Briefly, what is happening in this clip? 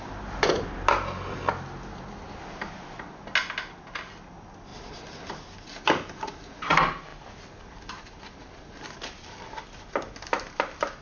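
Dipstick tube being pushed and worked down into the O-ring hole in the top of the engine sump: irregular clicks, knocks and rubbing as it scrapes past the engine parts.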